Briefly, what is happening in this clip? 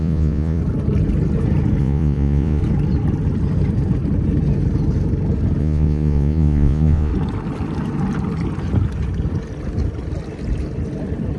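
Boat motor running steadily at low speed, a constant low hum.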